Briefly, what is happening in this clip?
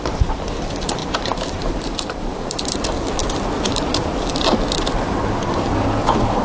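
Light clicks, ticks and rustling of a power cable and its plastic connectors being handled and routed along a telescope mount.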